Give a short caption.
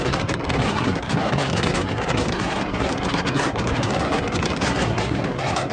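Steady rush of wind buffeting the microphone while filming from a moving passenger train, over the continuous running noise of the train at speed.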